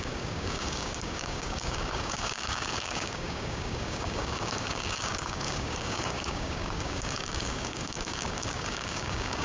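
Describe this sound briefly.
Light rustling and crinkling, with scattered sharp clicks and snaps.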